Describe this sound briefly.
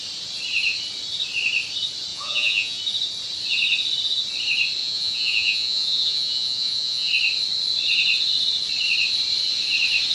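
Crickets chirping.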